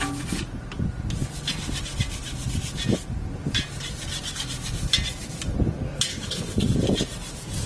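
Wheel brush scrubbing a soapy alloy wheel between its spokes, in repeated scratchy strokes broken by a few short pauses, over a faint low steady hum.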